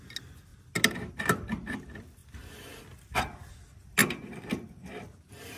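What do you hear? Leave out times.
Two crescent wrenches clicking, knocking and scraping on a brass quick-connect refrigerant line-set fitting as they are set on and turned to tighten it. A scatter of sharp metal clicks.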